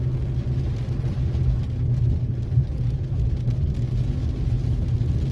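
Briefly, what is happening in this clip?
Car engine and road noise heard from inside the cabin as the car moves off through a junction and turns, a steady low rumble that grows slightly louder.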